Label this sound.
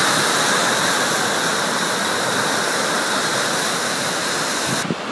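ocean surf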